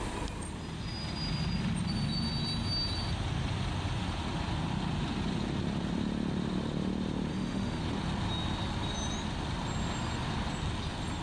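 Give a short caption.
Single-deck coach's engine running as it pulls away and drives off, a steady low rumble with road noise.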